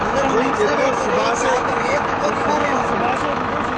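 Men's voices talking, not clear enough to make out words, over a steady engine running in the background.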